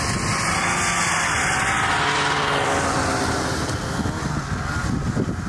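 An engine of a passing motor vehicle, growing louder to a peak about halfway through and then fading, its pitch gliding as it goes by.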